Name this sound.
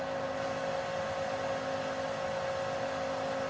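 electrical hum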